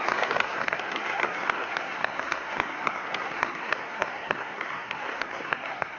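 Audience applauding: a dense patter of many hands clapping that slowly dies down.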